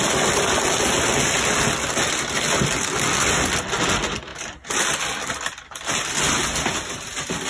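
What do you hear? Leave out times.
Plastic mailing bag rustling and crinkling as cardboard boxes are slid out of it and handled.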